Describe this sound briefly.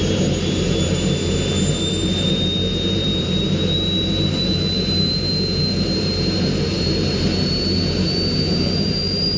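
Homemade centrifugal-compressor turbojet engine running on gas, its rotor whine climbing slowly and steadily in pitch as it spools up.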